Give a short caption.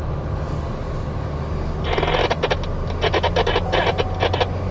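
MG Astor driven fast on a race track, heard as steady engine and road noise.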